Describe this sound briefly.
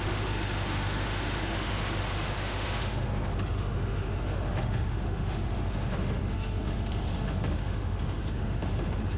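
Renault 651-2 tractor's diesel engine running steadily as it pulls and drives a New Holland 68 small square baler through the hay.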